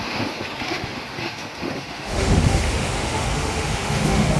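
Rain falling with strong wind buffeting the microphone. A little over two seconds in it cuts abruptly to a louder, steadier rumble of cars moving through a flooded, rain-soaked street.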